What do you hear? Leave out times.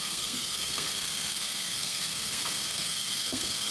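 Sawmill machinery running with a steady high hiss, and scattered light clicks and knocks.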